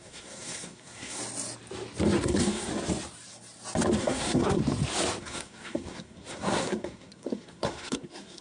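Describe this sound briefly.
Handling noise: rustling, knocks and bumps as things are moved about right next to the phone's microphone.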